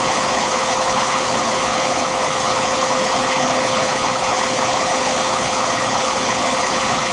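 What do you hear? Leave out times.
Shop vacuum running steadily: a constant suction rush with a steady whine.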